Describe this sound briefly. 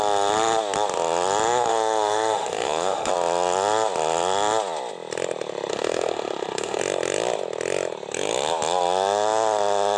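Home-built chainsaw ripping lengthwise through a log under full load.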